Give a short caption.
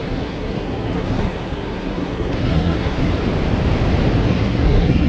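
Ocean surf breaking on a sandy beach, with wind noise on the microphone: a steady, dense wash of noise.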